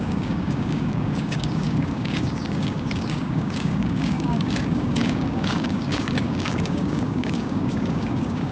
Part one of a soundwalk on July 18th, 2010 for World Listening Day in Greenlake Park in Seattle Washington.
WA, USA, 18 July 2010, 12:00